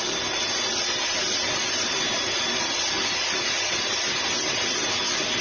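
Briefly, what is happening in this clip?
Bajaj Majesty electric hand mixer running steadily with a high whine, its twin whisks beating butter and icing sugar into a soft, creamy mix in a glass bowl.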